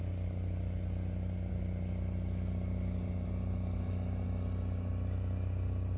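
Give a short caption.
Big Bud 525/50 tractor's diesel engine running steadily under load while pulling a moldboard plow, a deep, even drone.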